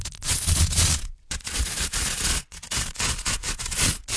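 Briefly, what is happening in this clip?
Hook-and-loop (Velcro) strips, a white hook side and a blue loop side, worked against each other close to the microphone: a dense, crunchy, scratchy crackle, broken by a few very short pauses.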